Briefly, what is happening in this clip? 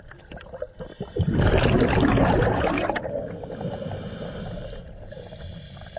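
Scuba regulator breathing heard underwater.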